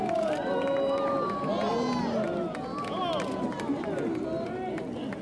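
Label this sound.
crowd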